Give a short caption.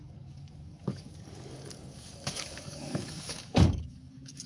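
A car door opens with a click.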